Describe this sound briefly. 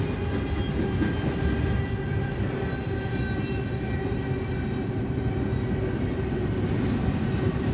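Double-stack container train's well cars rolling past close by.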